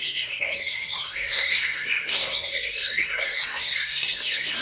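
Several caged white-rumped shamas (murai batu) singing at once in a contest round: a dense, unbroken mix of quick whistles, chirps and trills.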